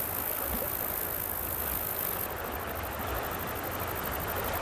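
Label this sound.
river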